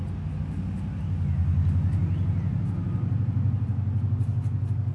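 A nursing mother cat purring steadily, a low, rapidly pulsing rumble close to the microphone.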